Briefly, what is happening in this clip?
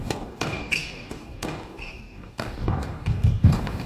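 Squash rally: the ball cracks off rackets and the court walls again and again, with brief high squeaks of shoes on the court floor between the hits.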